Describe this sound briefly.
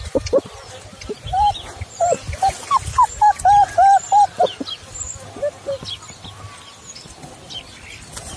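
Puppy whimpering in short, high, repeated cries.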